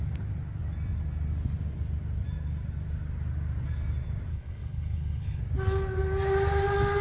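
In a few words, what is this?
steam whistle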